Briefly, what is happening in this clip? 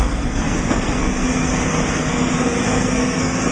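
Diesel engine of a McNeilus Contender front-end loader garbage truck running, its speed stepping up and down as it drives the hydraulics that work the forks and lift a dumpster. Several sharp metal clanks are scattered through it.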